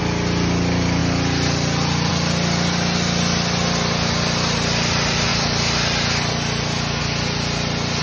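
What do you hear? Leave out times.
Gas-engine pressure washer running steadily while its wand sprays a jet of water over freshly stamped concrete, washing off the powder left from stamping.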